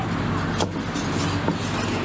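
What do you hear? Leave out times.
Meat cleaver chopping through smoked pork onto a wooden chopping board: several sharp, irregularly spaced knocks over a steady low hum.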